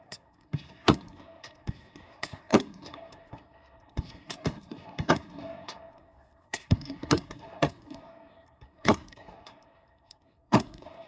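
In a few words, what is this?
rifle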